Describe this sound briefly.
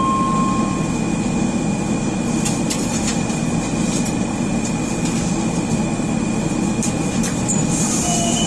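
Docklands Light Railway train standing still, its onboard equipment giving a steady low hum with a faint high whine.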